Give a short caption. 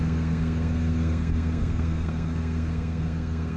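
Light single-engine training aircraft's piston engine and propeller droning steadily, heard inside the cockpit.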